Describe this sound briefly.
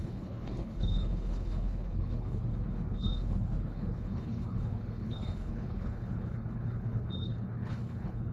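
Fujitec elevator car travelling between floors.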